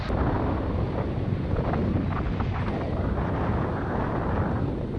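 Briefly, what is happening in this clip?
Wind rushing over the microphone in flight, with a paragliding variometer beeping. Its pitch rises and falls in slow arcs as the lift changes.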